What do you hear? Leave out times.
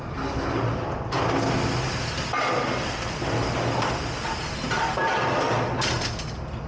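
Commercial pre-rinse sprayer blasting water onto a stainless steel sink and cutlery in repeated surges, with metal utensils clattering against each other and the steel, over a steady low hum of kitchen machinery.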